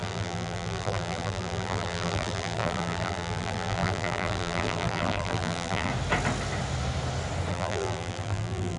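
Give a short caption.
Liebherr 964 hydraulic excavator's diesel engine running under load with a steady hydraulic whine.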